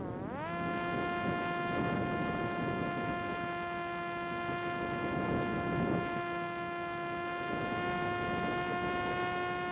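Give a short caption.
Parrot Disco fixed-wing drone's electric pusher motor and propeller whining over rushing wind.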